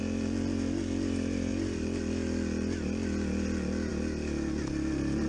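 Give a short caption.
Small four-stroke single-cylinder engine of a Yamaha TT-R125 dirt bike running under way. Its pitch rises and falls again and again as the throttle is opened and closed.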